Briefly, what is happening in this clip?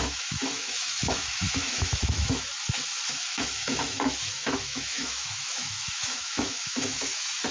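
Grated carrots and milk cream sizzling in a non-stick frying pan as they are stirred together with a spatula. The spatula scrapes and knocks against the pan many times at an irregular pace over a steady sizzle.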